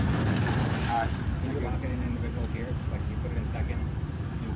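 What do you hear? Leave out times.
Dodge Ram 1500 V8 pickup's engine running under load and revving up in three long swells as the truck, stuck in deep mud, is driven back and forth to rock it free.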